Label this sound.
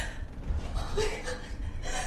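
breathing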